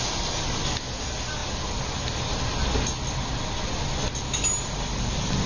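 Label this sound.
metal parts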